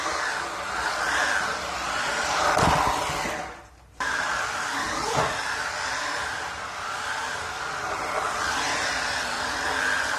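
UDI Breaker RC car's electric motor whining as it drives on a concrete floor, the pitch wavering up and down with the throttle. A sharp knock about two and a half seconds in is the loudest sound, and the sound cuts out for half a second just after.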